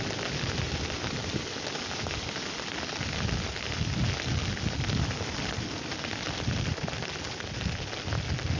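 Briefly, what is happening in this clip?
Wind on an open beach: a steady hiss.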